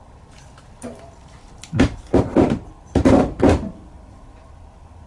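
Carburettor parts knocking against a stainless steel tray as they are handled: a quick cluster of about six knocks, starting about one and a half seconds in and over within two seconds.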